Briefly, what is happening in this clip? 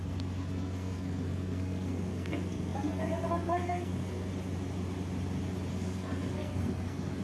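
People talking and laughing over a low, steady hum.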